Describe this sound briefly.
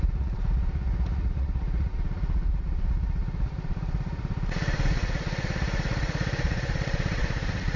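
A small engine running steadily close by, a fast even pulsing rumble.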